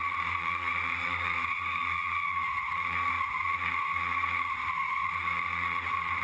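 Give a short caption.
Quadcopter motors and propellers whining steadily.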